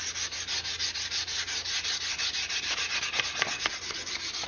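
400-grit sandpaper rubbed by hand along a walnut rifle stock in quick, even back-and-forth strokes, several a second: a light final sanding to clean up raised grain before the oil finish.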